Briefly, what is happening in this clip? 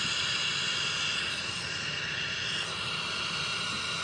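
Jet aircraft engines running: a steady rushing hiss with a high whine.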